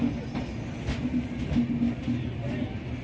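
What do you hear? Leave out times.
Indian Railways passenger sleeper coaches of an arriving express rolling past. The wheels give a steady rumble, with irregular clicks over the rail joints.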